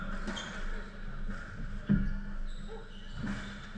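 Squash rally: a squash ball is struck by rackets and smacks off the court walls in a few sharp hits, the loudest nearly two seconds in, with short high squeaks from shoes on the wooden floor.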